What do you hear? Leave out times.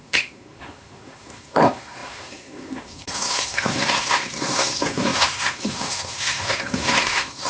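Gloved hands kneading a moist bulgur mixture in a plastic bowl: faint squishing and crackling of the wet grains and the plastic gloves.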